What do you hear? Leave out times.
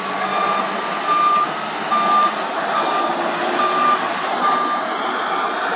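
Diesel engines of a SHACMAN dump truck and heavy earthmoving machines running.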